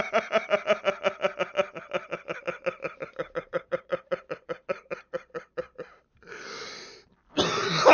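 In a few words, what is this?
laughter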